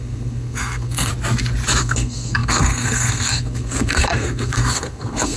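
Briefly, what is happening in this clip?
Needle and thread drawn through a sewing practice card and pulled snug, stitch after stitch: faint, irregular short rasping scrapes and rustles, over a low steady hum.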